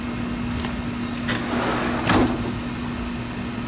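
A steady low hum with a single sharp knock a little over one and a half seconds in, the loudest sound, and a couple of faint ticks before it.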